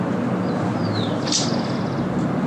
Diagonal 39b Sur, Bogotá, Colombia - Residential area New Villa mayor
3:00 pm
Portal de las villas residential complex, new villa mayor neighborhood, In the distance you can hear the noise of the city, while more closely, two little birds singing and answering each other, in addition to that a worker is sawing a table of wood.